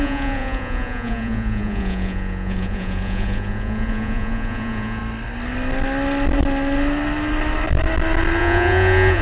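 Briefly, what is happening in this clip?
Sport motorcycle engine heard from an onboard camera at speed on a race track.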